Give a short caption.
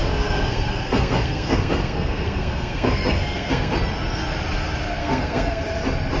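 A Chuo Line E233-series electric commuter train pulling out, its cars rolling past close by with a rumble and a clatter of wheels over rail joints.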